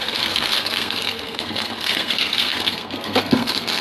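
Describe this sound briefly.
Plastic wrap crinkling and rustling around a cardboard parcel as it is handled and pulled off, in irregular bursts.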